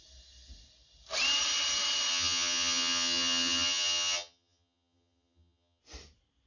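Cordless drill running steadily for about three seconds as it drives a screw into a hardwood cross brace, then stopping abruptly. A few light knocks follow.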